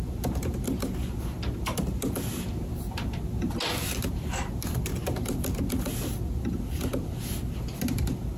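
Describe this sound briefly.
Typing on a computer keyboard: an irregular run of soft key clicks over a steady low hum.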